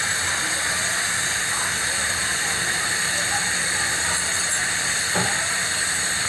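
Strawberries at a rolling boil in a stainless steel pot on a gas stove: a steady bubbling hiss, with a small knock a little past four and a half seconds in.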